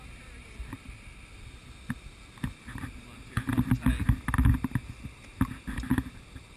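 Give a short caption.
Wooden elephant-ride seat creaking and knocking as the elephant walks.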